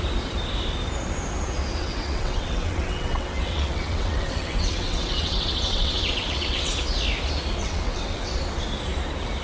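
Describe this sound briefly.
Small birds singing.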